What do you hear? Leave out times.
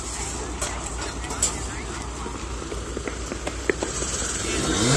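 A vehicle engine running steadily with a low rumble.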